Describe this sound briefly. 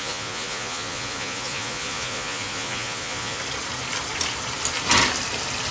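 Cherry tomatoes cooking in olive oil in a frying pan, a faint steady sizzle and bubble.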